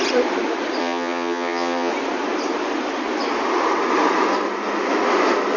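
Steady, loud rumble of passing vehicle traffic, with faint short high chirps about once a second over it.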